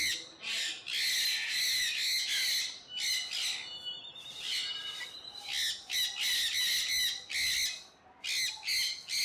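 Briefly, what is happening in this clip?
Sun conures screeching over and over, harsh shrill calls in quick succession with a few brief pauses.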